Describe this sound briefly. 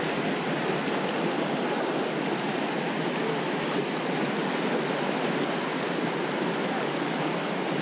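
River rapids rushing over rocks: a steady, even rush of water.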